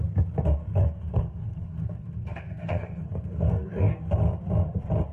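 Hand-cranked rotary egg beater turning in a bowl, its gears and beaters clattering rhythmically at about three strokes a second.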